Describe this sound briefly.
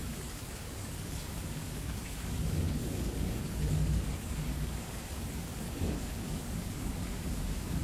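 Heavy rain falling steadily, with deep rolling thunder that swells and fades several times.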